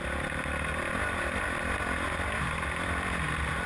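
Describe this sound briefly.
Honda dirt bike engine running while riding along a dirt trail, with a steady rush of wind over the camera.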